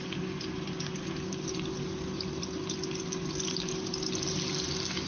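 Sliced onions sizzling in hot oil in a karahi: a steady hiss with many small pops, over a steady low hum.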